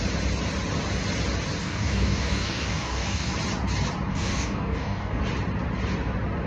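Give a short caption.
Air-fed paint spray gun hissing as it sprays a car's side panels, with short breaks in the hiss several times, over a steady low rumble.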